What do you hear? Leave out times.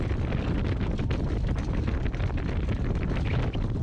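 Heavy wind noise on the microphone of a camera riding on a harness-racing sulky moving at speed behind the horse: a loud, steady low rumble.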